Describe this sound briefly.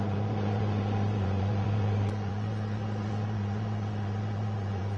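Small propeller airliner's engines droning steadily inside the cabin.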